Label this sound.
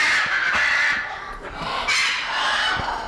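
parrot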